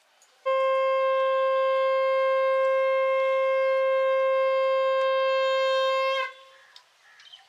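Conch shell (shankha) blown in one long, steady blast of about six seconds, starting about half a second in and bending slightly upward as it cuts off.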